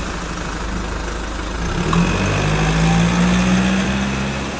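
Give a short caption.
A vehicle engine running.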